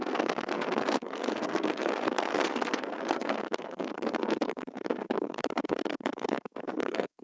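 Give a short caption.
Wind buffeting the microphone on a ship's open deck: a loud, rushing noise that surges and drops from moment to moment.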